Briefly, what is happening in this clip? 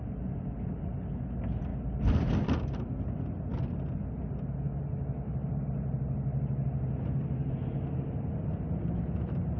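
Engine and road noise inside a moving road vehicle, the engine note rising and falling as it changes speed.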